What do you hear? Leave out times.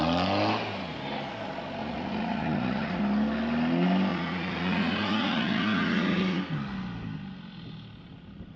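A 2000 Holden TF Rodeo's 2.8-litre turbo diesel running through a freshly fitted twin 3-inch exhaust, revving up and easing off again and again as the ute is driven.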